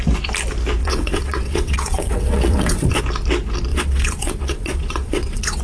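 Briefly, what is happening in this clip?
Close-miked wet eating sounds: saucy chewing and lip smacking of butter-sauced crab meat, a dense run of sticky clicks and squishes, over a steady low hum.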